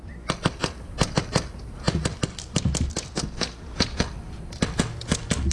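Airsoft gunfire: irregular sharp cracks, several a second, of shots and BBs striking plywood barricades, with a few low thumps in between.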